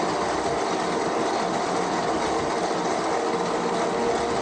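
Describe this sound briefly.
Horizontal metal-cutting bandsaw running steadily through a splined steel semi-truck brake shaft, with coolant flowing over the cut.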